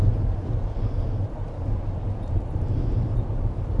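Engine of a large Dewoitine D.26 scale model airplane idling steadily as the model taxis, with wind buffeting the microphone.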